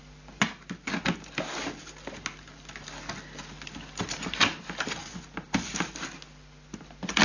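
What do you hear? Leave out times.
A cardboard box being opened by hand: scattered knocks, clicks and scraping of the flaps and torn tape.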